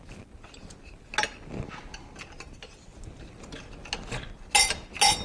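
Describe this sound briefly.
Metal clicks, clinks and knocks from hand work on a motorcycle coil-spring shock absorber clamped in a bench vise as it is put back together. The clicks come irregularly.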